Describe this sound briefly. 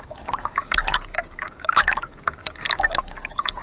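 Water sounds picked up by an underwater action camera.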